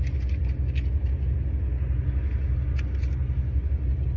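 A vehicle engine idling steadily as a low, even rumble, with a few light clicks of handling about a second in and again near three seconds.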